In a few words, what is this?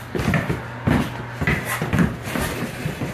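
footsteps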